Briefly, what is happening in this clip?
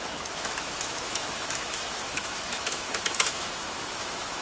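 Fingers typing on a MacBook laptop keyboard.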